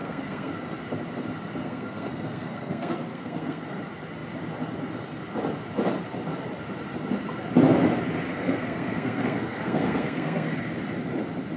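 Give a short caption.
Electric commuter train running along the line, wheels clattering over rail joints under a steady whine.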